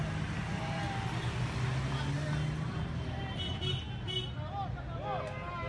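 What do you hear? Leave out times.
Street traffic heard from a moving vehicle: a steady low engine hum with road noise.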